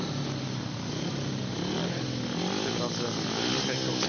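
Several speedway motorcycles, single-cylinder methanol-fuelled racing engines, running at the starting line with a steady drone whose pitch rises and falls.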